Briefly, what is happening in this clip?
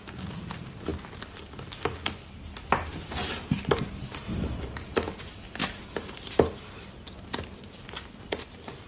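Reformed gym chalk being crumbled and crushed by hand, with loose chalk powder sifting down: irregular dry crunches and crackles.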